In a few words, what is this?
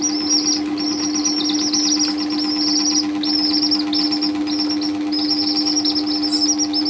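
chick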